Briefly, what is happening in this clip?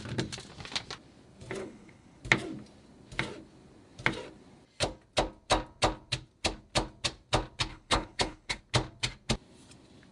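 Kitchen knife chopping carrots and pickled radish on a plastic cutting board: sharp knocks of the blade on the board, with a few longer scraping sounds.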